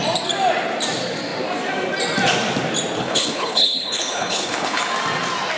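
Basketball game in an echoing gym: a ball bouncing on the hardwood court and sneakers squeaking in short squeals, over steady crowd chatter.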